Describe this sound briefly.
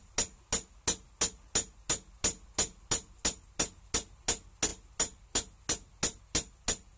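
Hammer beating a welding rod flat on a steel hammer-head anvil.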